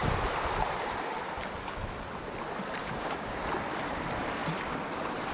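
Sea surf washing against shoreline rocks, a steady rushing wash, with some wind on the microphone.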